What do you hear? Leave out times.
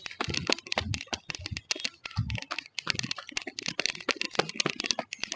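Handling noise from a small clip-on microphone held in the hand during a climb up concrete steps: dense, irregular clicking and rustling, with occasional low thuds of footsteps.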